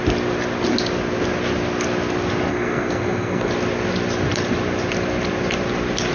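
A person chewing food close to the microphone, with scattered wet mouth clicks and smacks over a steady low hum.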